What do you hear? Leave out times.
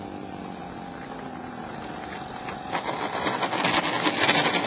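Electric motor and propeller of a radio-controlled scale Fokker D.VIII model taxiing on grass, its whine rising and falling in pitch with the throttle.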